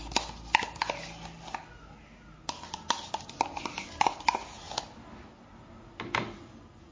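A spoon scraping and tapping in a tub of requeijão (spreadable cream cheese) and against the containers, a scatter of small clicks and knocks in clusters: one about half a second in, a busier run from about two and a half to four and a half seconds in, and a last pair near the end.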